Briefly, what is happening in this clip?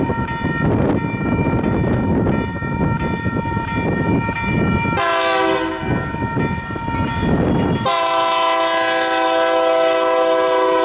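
Union Pacific diesel locomotive sounding its horn in several blasts as a freight train passes.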